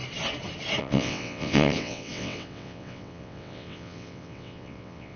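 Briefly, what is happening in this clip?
Grill brush scrubbing a hot cast iron grill grate in quick back-and-forth scraping strokes, cleaning the preheated grate before cooking.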